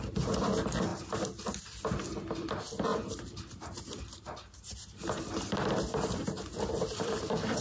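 Close handling of fabric bunting, ribbon and rickrack while tying a knot: soft rustling with scattered light clicks and taps from beads and wooden cotton reels, one sharper click about five and a half seconds in.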